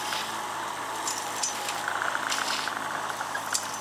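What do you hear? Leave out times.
A mini excavator's engine running steadily.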